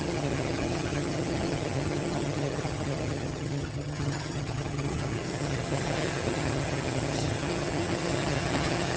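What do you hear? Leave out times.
A road vehicle's engine and road noise run steadily, heard from inside the cabin while driving.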